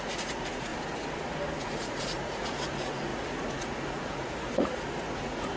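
Small kitchen knife faintly scraping as it shaves strips off a raw carrot, with one short knock about four and a half seconds in.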